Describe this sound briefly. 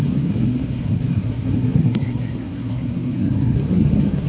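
Small motorcycle riding along a road: the engine runs steadily, with wind buffeting the microphone.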